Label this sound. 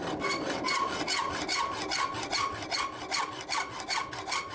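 hacksaw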